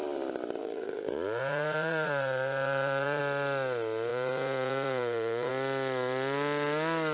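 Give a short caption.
Vintage McCulloch 10-10-series two-stroke chainsaw with a 20-inch bar and full-comp chain, cutting through a log at full throttle. The pitch dips each time the chain bogs in the wood.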